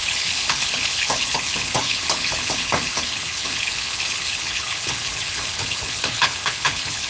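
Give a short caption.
Steaks and diced onions sizzling steadily in a hot frying pan, with a fork and spoon scraping and clicking against the pan as the onions are stirred around the meat.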